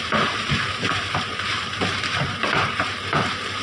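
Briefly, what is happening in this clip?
Cooked rice being stir-fried: a wooden spatula stirs and breaks up the rice in a frying pan, with irregular knocks and scrapes against the pan over a steady sizzle of hot oil.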